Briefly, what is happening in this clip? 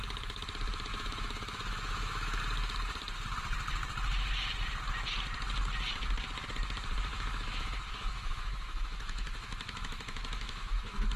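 Royal Enfield motorcycle engine running, its loudness rising and falling.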